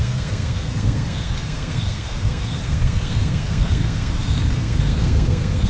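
Outdoor nature ambience: a steady low rumble with a short, high chirp repeating evenly about every two-thirds of a second.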